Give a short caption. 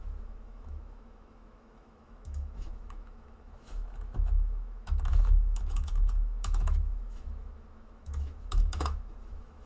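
Typing on a computer keyboard in irregular bursts of key clicks, with low thuds carried with the keystrokes and a few short pauses between bursts.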